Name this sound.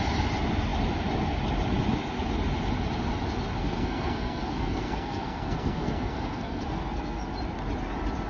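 train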